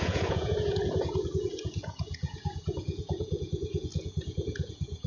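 Motorcycle engine running at low revs, a fast even putter. Wind noise on the microphone fades about half a second in.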